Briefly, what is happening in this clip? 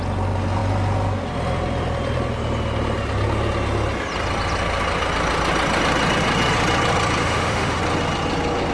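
Diesel engines of a JCB 3DX backhoe loader and a Tata tipper truck driving up at low speed, a low drone that swells and eases in steps.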